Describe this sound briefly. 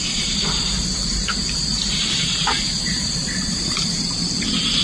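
Steady high-pitched chorus of insects, with a few faint short clicks over it.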